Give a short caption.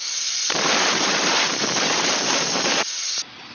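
Angle grinder with a thin cutoff disc cutting through steel plate.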